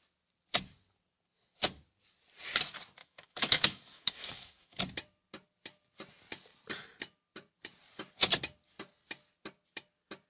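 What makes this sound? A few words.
clicks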